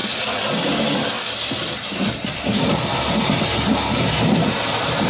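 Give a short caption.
Duct-cleaning hose working inside a heating duct through a floor register: a loud, steady rushing hiss of moving air.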